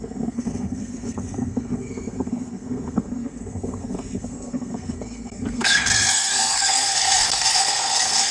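De'Longhi Stilosa espresso machine's steam wand opened: a loud, steady hiss of steam starts abruptly about five seconds in, runs for about three seconds, then is shut off.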